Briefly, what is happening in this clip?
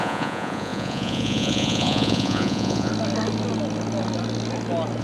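Several cars pulling away in turn.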